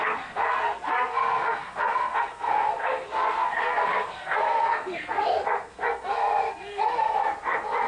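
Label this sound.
voices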